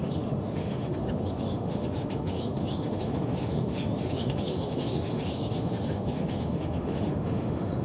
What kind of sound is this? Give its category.
Soundscapes > Nature